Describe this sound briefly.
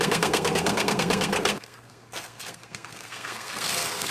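Electric vegetable shredder running as a Korean white radish is pushed into its steel feed chute and cut into thin strips, a loud fast, even rattle.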